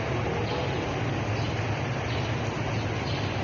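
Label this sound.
ambient noise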